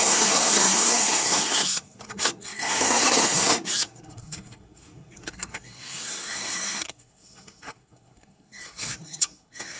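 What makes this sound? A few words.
cordless drill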